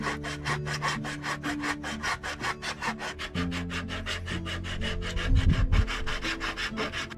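Hand sanding of a laser-cut wooden kit part with a sanding block: quick back-and-forth rubbing strokes, about six a second, stopping about seven seconds in.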